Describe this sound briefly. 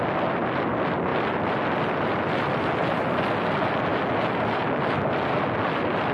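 Steady wind rushing over the microphone of a camera mounted on a moving car.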